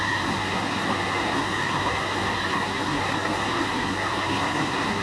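Steady background hiss with a low hum and faint steady tones, unchanging throughout, with no distinct events: room tone.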